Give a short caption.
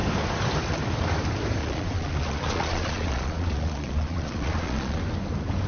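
Steady seaside ambience: sea water washing against shore rocks, with wind rumbling on the microphone.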